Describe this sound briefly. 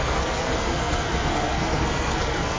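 Steady rumble of traffic and engine noise heard inside a car's cabin, with no distinct events standing out.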